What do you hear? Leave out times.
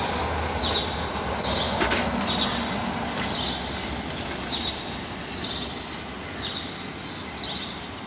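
Outdoor ambience.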